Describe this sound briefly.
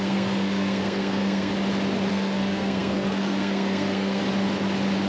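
Motorboat engine running at speed, a steady engine tone over the rushing, churning water of the wake.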